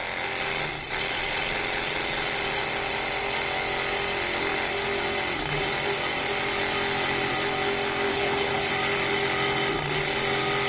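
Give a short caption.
Compact cordless reciprocating saw cutting through the thin aluminum tabs of a roof-rack side plate.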